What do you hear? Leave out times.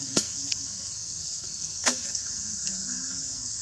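Steady, high-pitched chorus of insects, with a few sharp clicks.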